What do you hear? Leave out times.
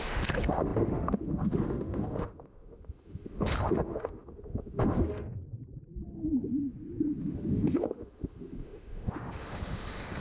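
Surf water washing over a GoPro held in the waves: muffled underwater rushing and gurgling as the camera goes under, broken by sharp splashes as it breaks the surface.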